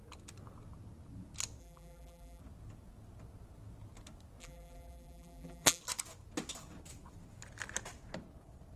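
Scattered clicks and snaps of an automatic wire stripper working on wire ends, the sharpest snap about five and a half seconds in and a short run of clicks around eight seconds.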